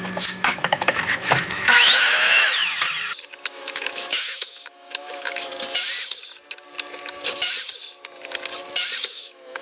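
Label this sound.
miter saw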